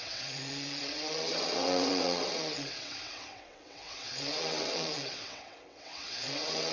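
Brushless outrunner drone motor, without a propeller, spun up and back down three times by turning a servo tester's throttle knob, its pitch rising and falling each time over a steady high whine. The ESC driving it has just been calibrated.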